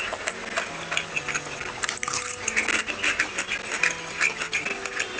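Close-miked chewing and lip smacking of a mouthful of rice and mutton curry, with irregular wet clicks and squelches as fingers work through rice and gravy.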